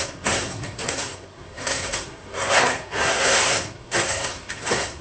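Soft, repeated swishing of hands rubbing and pressing along a patient's outer thigh during a massage, skin and clothing brushing under the strokes.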